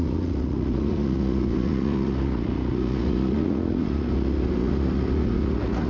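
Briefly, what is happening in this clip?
Honda XL750 Transalp's parallel-twin engine, breathing through a Mivv Dakar exhaust with an Arrow decat, running under varying throttle while being ridden.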